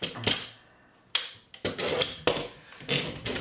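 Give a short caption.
Steel parts of an M1 Garand rifle clicking and scraping as the operating rod is turned and pushed forward into place on the receiver during reassembly: a string of irregular clicks and short scrapes with brief pauses between them.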